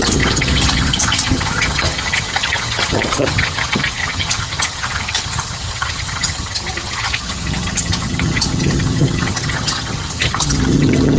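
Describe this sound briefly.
Bacon frying in a pan on a propane camp stove: a steady sizzle full of sharp crackling pops.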